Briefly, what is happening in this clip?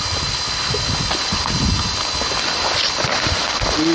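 Footsteps and stones knocking on rocky, gravelly ground: scattered light clicks and knocks over a steady hiss.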